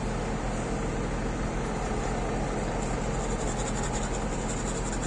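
Steady low drone of idling diesel truck engines, with a faint high hiss joining a little after halfway.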